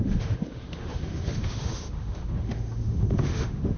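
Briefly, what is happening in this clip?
Wind buffeting the microphone: a steady low rushing noise, with a few brief knocks.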